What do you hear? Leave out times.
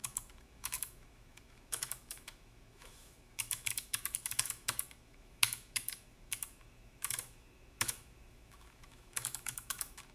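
Typing on a computer keyboard: quick runs of keystrokes in irregular bursts, with short pauses between them.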